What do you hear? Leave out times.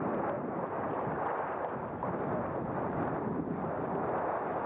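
Loud, steady rushing noise with no clear pitch: wind buffeting the microphone.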